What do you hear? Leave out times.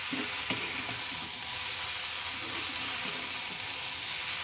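Flat beans (shim) and fresh coriander frying in a small black iron karahi: a steady sizzle.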